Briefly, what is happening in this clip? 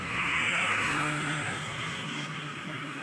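A passing motor vehicle's engine noise.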